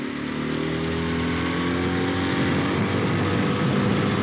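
Mercury 15 hp outboard motor at full throttle, revs climbing steadily with a rising pitch and growing louder as the aluminium RIB accelerates toward top speed.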